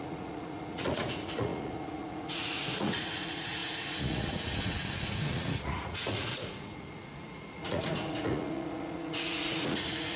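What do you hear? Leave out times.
Automatic laser saw-segment welding machine running its welding cycle: spells of loud hissing alternate with spells of a steady multi-tone machine hum, with clicks and knocks from the machine's moving parts throughout.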